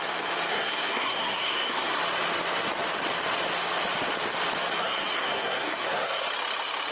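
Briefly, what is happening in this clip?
International MaxxForce DT diesel engine of a 2009 International 4300 truck running steadily.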